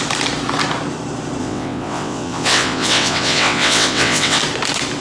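Plastic resealable snack pouch of glazed walnuts crinkling as it is handled and pressed shut, with a run of sharp clicks and ticks from about two and a half seconds in and a loud click near the end.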